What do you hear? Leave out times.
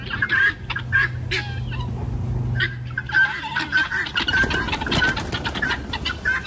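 Guinea fowl and other poultry calling in a rapid string of short, harsh, repeated notes, an agitated flock stirred up by a chasing dog.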